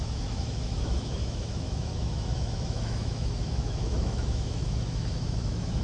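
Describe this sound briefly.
Steady low outdoor rumble with an even hiss above it, with no distinct events.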